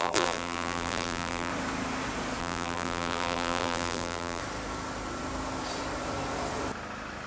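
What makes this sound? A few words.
street ambience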